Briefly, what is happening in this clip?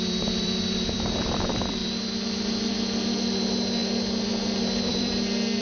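Steady hum and whine of a TBS Discovery quadcopter's electric motors and propellers, heard through its own onboard camera, with a few passing rushes of noise.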